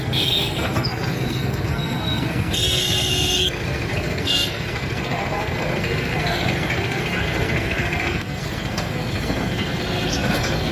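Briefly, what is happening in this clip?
Busy street with a diesel tractor engine running and people talking.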